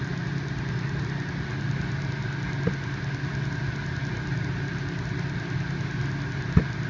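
Steady low hum of room noise, with two light clicks about two and a half and six and a half seconds in.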